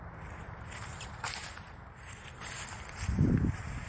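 Footsteps on dry leaf litter and twigs, with a few light snaps or rustles. A louder low thump comes near the end.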